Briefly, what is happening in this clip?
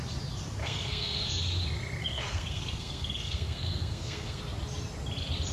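Outdoor woodland ambience: many short bird chirps and calls, on and off throughout, over a steady low rumble.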